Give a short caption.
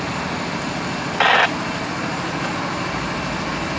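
Diesel locomotive air horn sounding a multi-note chord.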